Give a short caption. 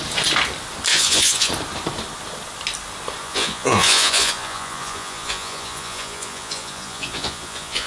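Crinkling of chip-shop paper wrapping and small knocks as food is handled and dipped in ketchup, in short scattered rustles.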